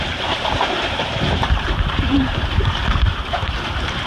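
Water sloshing and gurgling in and around a swamped boat that has just been refloated, over a steady rushing noise, with a few soft knocks and thumps.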